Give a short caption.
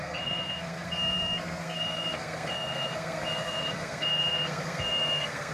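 Scania R520 truck's V8 engine running while it reverses, its reversing alarm giving steady, evenly spaced beeps.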